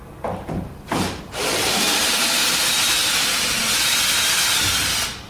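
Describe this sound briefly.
A few light knocks.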